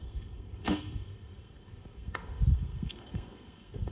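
Compound bow shot: one sharp snap of the string and limbs on release, a heavy arrow leaving the bow about a second in. A faint distant thwack about a second and a half later is the arrow striking the cardboard target far downrange.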